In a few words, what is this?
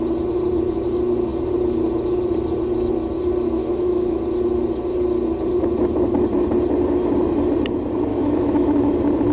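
metal lathe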